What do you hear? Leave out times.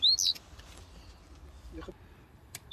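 Small birds chirping in quick twittering bursts, with a few short breaks and a few sharp clicks.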